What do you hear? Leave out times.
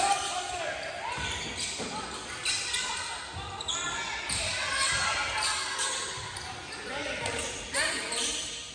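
Basketball being dribbled on a hardwood gym floor, repeated bounces under a steady wash of players' and spectators' voices, echoing in a large gym.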